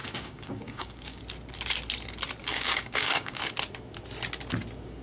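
Wrapper of a 2019 Topps Chrome Sapphire baseball card pack crinkling as hands tear it open, with a run of sharp crackles about one and a half to three seconds in.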